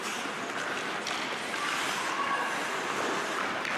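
Loud game-crowd noise: many voices at once, none clear, with a few sharp thuds.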